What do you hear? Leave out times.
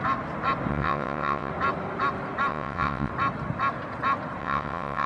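Egyptian goose calling.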